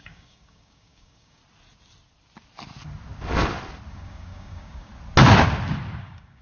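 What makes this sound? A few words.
firecracker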